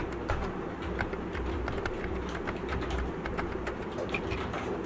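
Typing on a computer keyboard: irregular key clicks, a few each second, over a low steady hum.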